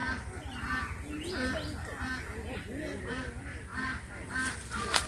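A bird calling over and over, short calls at about two or three a second, with a sharp click near the end.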